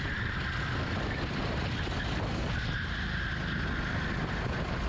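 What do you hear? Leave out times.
Racing kart engine running hard during a race, heard together with a steady rushing noise.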